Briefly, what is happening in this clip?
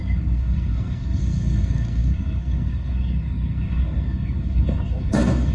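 Steady low background rumble.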